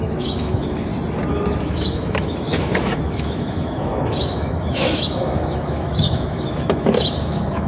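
A small bird chirping, short high chirps that fall in pitch, repeating roughly once a second. A few light clicks and taps from wiring connectors being handled against a plastic toy car body, with the loudest near the end.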